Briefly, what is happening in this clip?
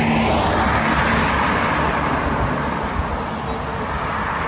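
A car passes on the road.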